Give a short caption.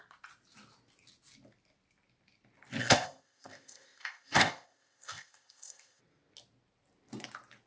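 Clear glitter slime being squeezed and kneaded by hand: irregular wet squelches and sharp popping clicks of trapped air.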